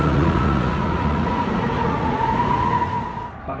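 Passing Mercedes-Benz coach at speed: a steady rush of tyre and engine noise with a high whine in it. It cuts off sharply about three and a half seconds in.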